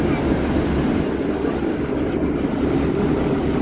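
Steady low rumble of a double-decker bus in motion, engine and road noise heard from inside on the upper deck.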